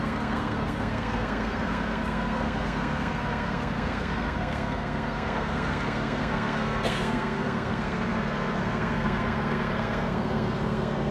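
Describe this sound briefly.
Medical evacuation helicopter flying overhead: a steady drone of turbine and rotors whose pitch slowly shifts as it moves.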